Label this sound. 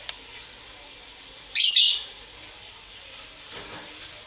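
lovebird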